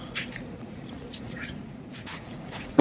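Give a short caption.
Scattered light clicks and crackles from the Samsung Galaxy S6 Active's frame and back housing being pressed and flexed by gloved hands.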